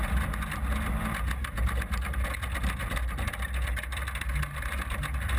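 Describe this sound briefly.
Tough-truck race car's engine running hard around a tight dirt course, revving up and falling back again and again, with heavy rumble and wind on the hood-mounted microphone.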